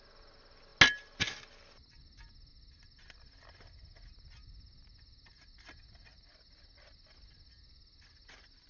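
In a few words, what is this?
insects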